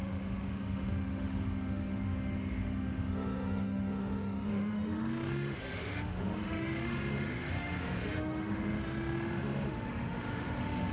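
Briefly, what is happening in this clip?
Engines of a Lamborghini Huracán and a Mitsubishi Lancer Evolution IX in a rolling-start race. The engines hold a steady cruise.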